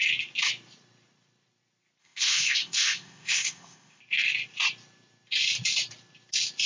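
Kitchen scissors snipping a small red bell pepper into pieces: about a dozen short, crisp cuts, some in quick pairs, with a pause of about a second and a half after the first two.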